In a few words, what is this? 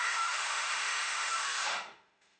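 power saw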